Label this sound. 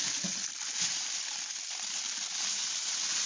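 plastic bag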